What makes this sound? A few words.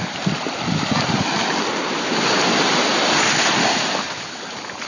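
ocean surf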